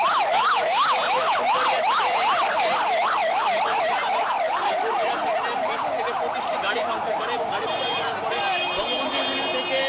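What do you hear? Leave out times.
Emergency vehicle siren wailing in a fast yelp.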